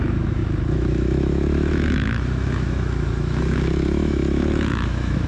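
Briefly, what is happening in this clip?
Off-road motorcycle engine being ridden hard, revving up and falling back again and again as the throttle is worked.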